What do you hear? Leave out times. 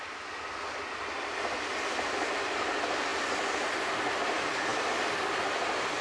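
JR Central 383 series electric multiple-unit train passing on the line.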